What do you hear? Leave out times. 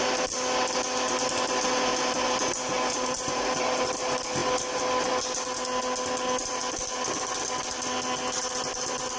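Electric hot-air popcorn maker running, its fan motor whirring with a steady hum.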